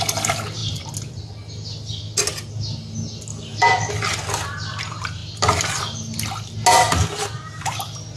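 Milk poured from a can into a metal pot of liquid, then a metal ladle stirring the liquid, with scrapes and clinks against the pot about every second or two, the loudest about six and a half seconds in. A steady low hum runs underneath.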